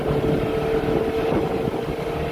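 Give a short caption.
ATV engine running steadily as it is ridden.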